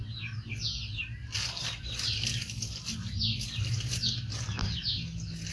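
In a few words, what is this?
bird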